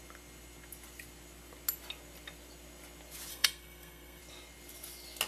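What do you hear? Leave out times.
Sharp clicks and knocks of a plastic handheld citrus squeezer being worked over a ceramic bowl and set down on a tiled counter.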